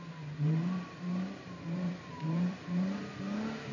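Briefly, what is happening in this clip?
Jeep Wrangler's engine revving up and dropping back in repeated surges as it churns through deep mud. A wavering higher whine rides above the engine.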